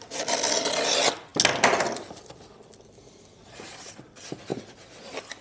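Corrugated cardboard pieces rubbing and scraping against each other and the tabletop as they are handled. There are two scrapes in the first two seconds, then it goes quieter with a few light taps.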